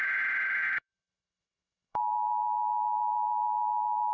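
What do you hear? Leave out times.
Emergency Alert System test tones.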